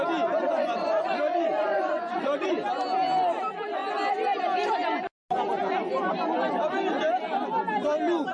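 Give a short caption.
A crowd of mourners, many voices overlapping at once with no single speaker standing out.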